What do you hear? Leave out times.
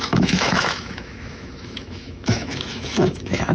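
A few light knocks and clatters of wooden rubber-stamp blocks and ink pads being picked up and set down on a cluttered craft table.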